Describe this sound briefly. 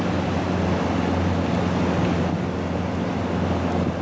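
Outboard motor of a Zodiac inflatable boat running at a steady low hum, under wind and the rush of water.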